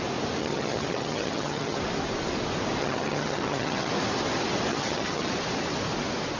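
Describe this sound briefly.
Steady, even rush of falling water, with no breaks, drops or rumbles.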